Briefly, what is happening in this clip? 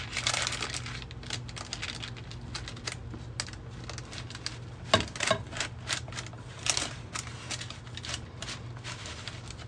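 Cookie dough being pressed and spread into a parchment-lined metal baking pan by hand and with a spatula: parchment paper crinkling, with irregular scrapes and light taps against the pan. A low steady hum runs underneath.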